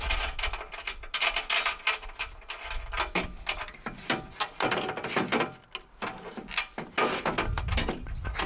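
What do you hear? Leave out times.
Irregular clicking, tapping and rattling of a hand tool and metal mounting hardware being worked at a solar panel's frame and rail, with a few dull low thumps.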